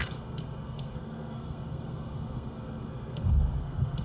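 Scattered clicks of a computer keyboard and mouse, several in the first second and a couple more near the end, with a soft low thump a little past the middle.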